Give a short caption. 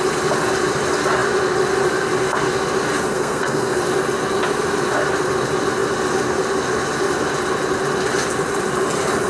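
Steady mechanical hum of a kitchen appliance running, with a few sharp knocks of cookware.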